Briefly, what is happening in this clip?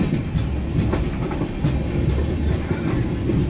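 A passenger train running, heard from on board: a steady low rumble with the wheels clacking irregularly over the rail joints.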